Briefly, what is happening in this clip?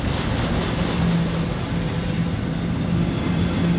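Diesel-powered freight train running, a steady engine hum over a constant noise of the moving train.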